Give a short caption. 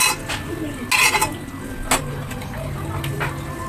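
Metal spoon knocking and scraping against a steel kadhai as thick chole masala is stirred, with irregular clinks, a few louder than the rest, over a steady low hum.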